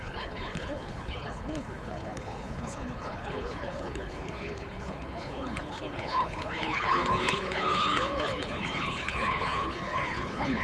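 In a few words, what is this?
crowd chatter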